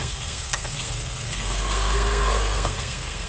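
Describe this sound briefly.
Cubes of pork sizzling in hot oil in a nonstick wok while being stirred with a wooden spoon.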